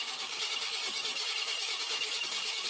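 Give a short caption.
Cold start of a 1966 Ford F-100's 352 FE V8 after sitting about two years.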